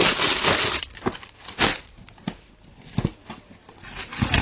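Sarees being handled and unfolded: a loud rustle and crinkle for about the first second, then a few scattered sharp clicks and taps.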